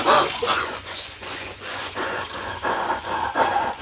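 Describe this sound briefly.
Water from a tap running into a sink.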